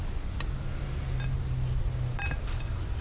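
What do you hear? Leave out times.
Scattered light clicks and taps over a low steady rumble.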